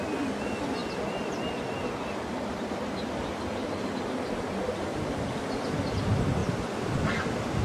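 Steady, even outdoor hiss throughout, with a faint series of short high chirps in the first two seconds or so.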